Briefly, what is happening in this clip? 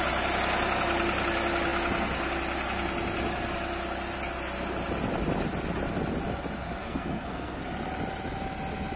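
Tractor's diesel engine running steadily as it pulls a tillage implement across the field. It grows louder as it draws near and passes.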